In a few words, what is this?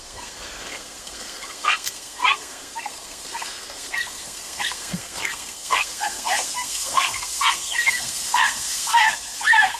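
dog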